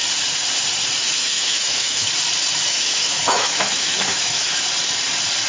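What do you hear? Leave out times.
Delta single-handle kitchen faucet, freshly rebuilt, running at full flow into a stainless steel sink.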